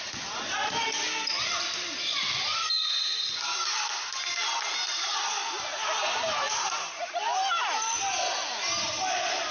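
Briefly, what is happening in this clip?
A basketball being dribbled and bouncing on an indoor gym floor, with repeated sharp bounces, over continuous spectators' voices and shouts in a large gym hall.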